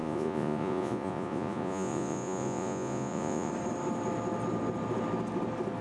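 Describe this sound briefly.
Long JR Kyushu 415-series electric train pulling out of the station and running on past the platform: steady wheel-on-rail and motor noise as the cars go by.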